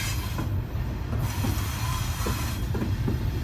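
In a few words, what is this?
freight train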